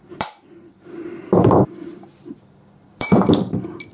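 Ball-peen hammer striking a punch held against a lathe live centre to drive its bearings out of the body: four sharp metal-on-metal knocks a little over a second apart, the later ones ringing.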